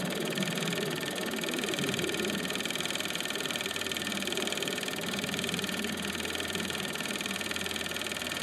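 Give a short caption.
A 1929 Meccano steam engine running steadily under steam, turning the line shafting and pulleys of a Mamod WS1 workshop through string belts: an even, unbroken mechanical running sound.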